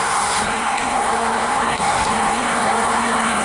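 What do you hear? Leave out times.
Small electric drive motor of a working model gantry crane whining steadily as the crane travels along its track, its pitch dipping briefly now and then.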